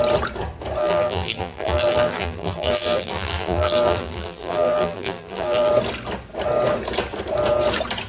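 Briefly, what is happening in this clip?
Electrolux Turbo Economia 8.5 kg (LAC09) top-loading washing machine agitating a load in water.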